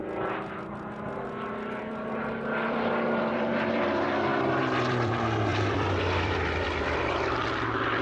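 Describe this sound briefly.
Hawker Fury ISS's Bristol Centaurus 18-cylinder sleeve-valve radial engine and propeller as the fighter flies overhead.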